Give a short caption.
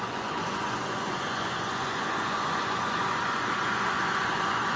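Distant mini crop-spraying helicopter droning faintly.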